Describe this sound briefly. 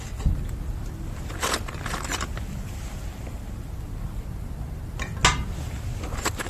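Scattered light cracks and clicks from a small wood campfire and dry kindling sticks being placed into it, a handful of them and no steady rhythm.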